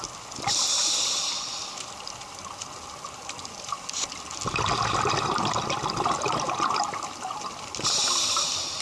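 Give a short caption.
Scuba diver breathing through a regulator underwater: a short hiss on each inhale.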